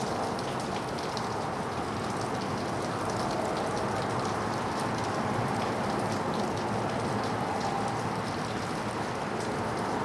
Soundscapes > Urban
In the middle of the night, it's raining and there is light traffic. Very normal in my neighborhood.
cars, soundscape, drip, traffic, night, rain, relaxing, ambience, city, urban, street, wet, field-recording